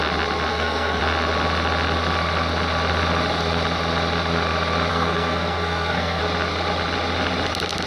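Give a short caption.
Go-kart engines running steadily under way, heard from onboard a kart following others around the track, with a slowly shifting engine pitch and a few brief knocks.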